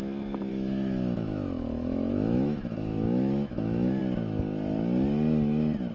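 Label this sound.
dirt bike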